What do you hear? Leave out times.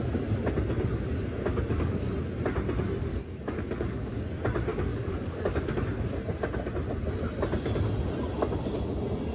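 Freight train of tank cars rolling past at a grade crossing: a steady rumble of steel wheels on rail, with an even clickety-clack as the wheel sets pass over the rail joints.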